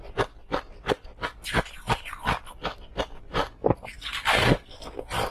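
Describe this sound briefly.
Close-miked crunching and chewing of a frozen ice block, a dense run of crisp cracks and crackles with no pause.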